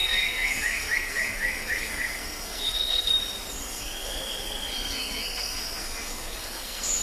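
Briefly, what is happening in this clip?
Forest ambience of several wild birds calling over a steady background hiss.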